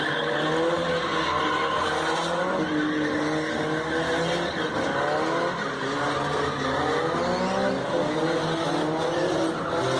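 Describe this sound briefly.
Car engines revving hard, their pitch rising and falling again and again, with tyres squealing and spinning on concrete as the cars do donuts and burnouts, making tyre smoke.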